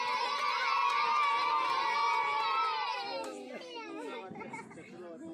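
Group of children shouting and cheering together at a lit ground firework, many voices at once, loud for about three and a half seconds and then dying away to a few scattered voices.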